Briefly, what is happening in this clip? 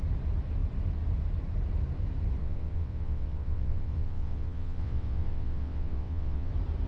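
A ferry's engines running with a steady, deep rumble and a faint low hum, heard from the open deck.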